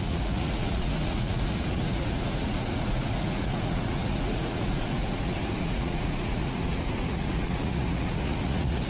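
Water from the open crest gates of a dam spillway rushing down the dam face and crashing into the river below, a steady unbroken rush of falling water.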